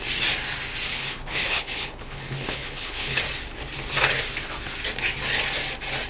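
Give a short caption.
Hand mixing flour, water and oil into pizza dough in a wooden bowl.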